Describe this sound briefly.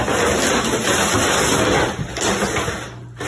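Paper shopping bag crackling and scraping across a hardwood floor as a cat thrashes about inside it. The sound comes in about four bouts of rustling with short pauses between, and a couple of sharper knocks.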